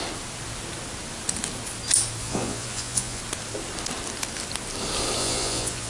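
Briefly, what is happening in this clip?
Small plastic parts of a pull-cord light switch mechanism clicking faintly as they are handled and pressed together by hand: a few sparse light clicks.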